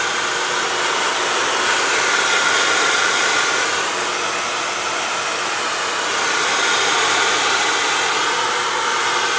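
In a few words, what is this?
hair dryer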